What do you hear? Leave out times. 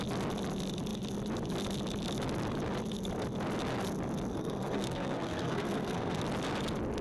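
Loud, steady wind buffeting on the microphone of a camera riding on a road bicycle at speed.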